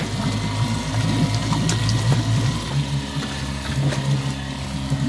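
A boat's inboard engine running steadily with a low drone, its note shifting about halfway through.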